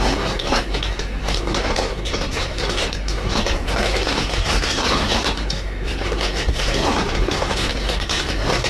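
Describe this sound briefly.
Crisp potato sticks being chewed close up, a dense run of irregular crackly crunches.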